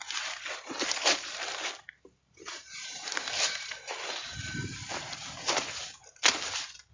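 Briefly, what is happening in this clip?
Irregular footsteps crunching and rustling through dry fallen leaves and straw, with short pauses.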